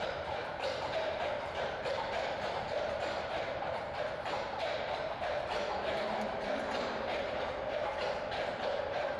Tunnel at Paris, Francja - (376) BI Horses in a tunnel
Binaural recording of a horse patrol walking into a tunnel.
Sony PCM-D100, Soundman OKM
Île-de-France, France métropolitaine, France, 25 September 2018, 17:08